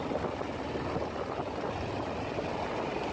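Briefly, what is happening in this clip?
Yamaha XT660's single-cylinder engine running steadily as the motorcycle is ridden along a dirt road, mixed with a rush of wind and tyre noise.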